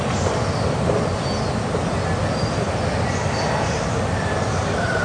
撒固兒步道, Hualien City - In the woods
In the woods, Chicken sounds, Construction of the sound, Aircraft sound, The frogs chirp
Zoom H2n MS+XY +Sptial Audio
Hualien City, Hualien County, Taiwan, 14 December, ~10:00